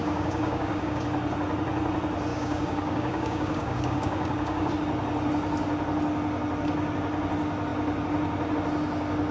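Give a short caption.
Large electric dough-kneading machine running steadily, its motor giving a constant hum as the kneading arm churns bread dough in the bowl.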